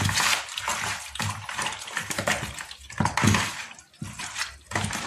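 Hands kneading and squeezing raw, seasoned pork chops in a plastic bowl: wet squelching and slapping in irregular bursts.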